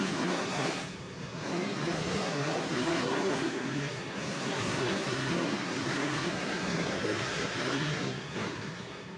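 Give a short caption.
Motocross dirt bikes running hard on a supercross track.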